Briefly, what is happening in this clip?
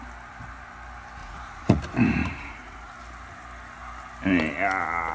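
Liquid plant nutrient poured from a bottle into a small glass measuring cup, a faint steady trickle.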